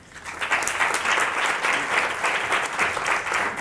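Audience applauding: a crowd clapping that swells up over the first second and then holds steady.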